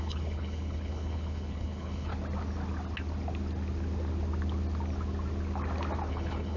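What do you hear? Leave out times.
A steady low motor hum, like an engine running at constant speed.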